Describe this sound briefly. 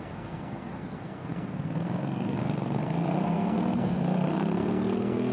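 Steady city street traffic noise.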